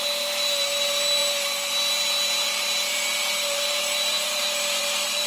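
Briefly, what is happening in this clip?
Power tool motor running steadily at constant speed.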